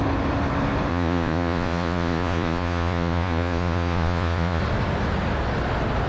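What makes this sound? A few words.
race car engine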